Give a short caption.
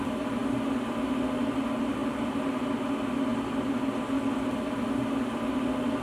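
Steady, unchanging drone of a lampworking torch burning at the bench, a hum mixed with the rush of gas.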